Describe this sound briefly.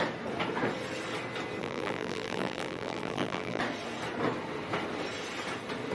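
Automatic chain rotator hook wire-forming machine running.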